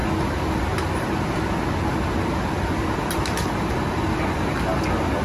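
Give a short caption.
Airliner flight-deck noise while taxiing: a steady hum of engines and air systems.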